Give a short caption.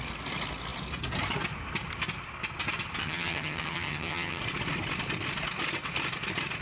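Radial piston engines of vintage propeller warplanes running as they taxi, among them a twin-engine B-25 Mitchell bomber.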